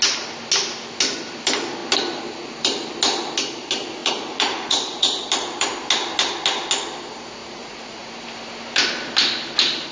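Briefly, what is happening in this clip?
Steel hammer blows on steel.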